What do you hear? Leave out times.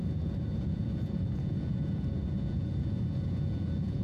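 Steady low rumble and hum of a Boeing jetliner's engines and cabin, heard from a window seat over the wing while the airliner taxis on the ground.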